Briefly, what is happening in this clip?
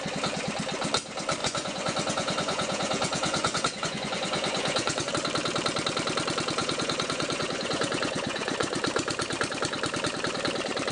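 Niigata NGT5 generator's diesel engine running steadily, its firing pulses even.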